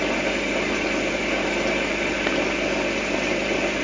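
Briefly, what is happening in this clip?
Aquarium air-lift filter running steadily: a continuous bubbling with a low mechanical hum.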